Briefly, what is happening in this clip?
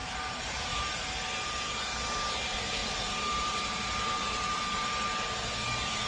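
SnapFresh 20V cordless electric leaf blower running on its lowest (number one) setting: a steady motor whine over a rush of air.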